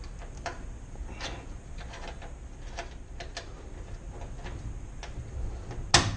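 Small metal clicks and taps of hands and a steel range leg working at the range's bottom frame, irregular and light, with one sharp metallic click about six seconds in.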